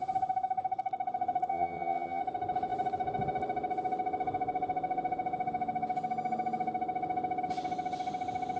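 Electric departure bell ringing continuously with a rapid trill while the train stands at the platform with its doors open, signalling that departure is near. A short hiss comes about seven and a half seconds in, and the bell cuts off suddenly just before the end.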